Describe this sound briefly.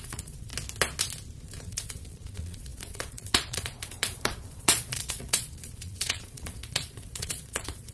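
Small fires of twigs and paper crackling, with dense irregular snaps and pops, over a steady low rumble.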